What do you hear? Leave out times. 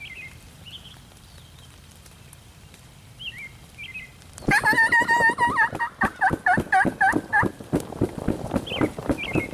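Wild turkey gobblers gobbling: two loud gobbles.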